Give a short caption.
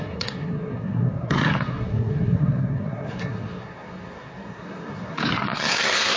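A 'Don't Run' consumer firework cake firing shots with crackling tails.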